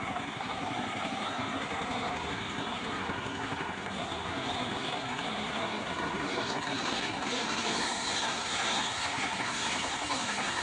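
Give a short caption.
A mobile circular sawmill running under power: a stationary single-cylinder diesel engine drives a large circular saw blade that rips lengthwise through an acacia log.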